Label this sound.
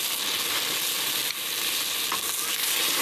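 grill sizzle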